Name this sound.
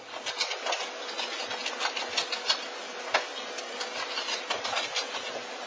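cat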